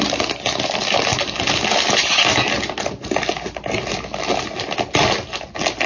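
Crinkling and crackling of a foil potato chip bag as it is pulled open and rustled while fingers reach inside, with a few sharper crackles near the end.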